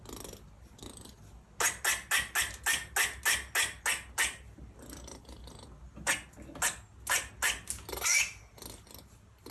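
Female gray squirrel in heat barking: a quick run of about ten short, sharp barks at roughly four a second, then a few more spaced barks and a longer, harsher call near the end.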